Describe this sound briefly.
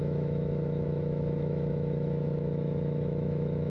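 Yamaha MT-07's parallel-twin engine running at a steady pace under way.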